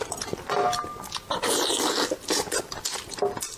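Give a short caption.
Close-miked eating of a spicy, sauce-coated rooster head.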